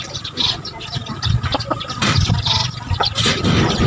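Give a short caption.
Birds chirping in short calls.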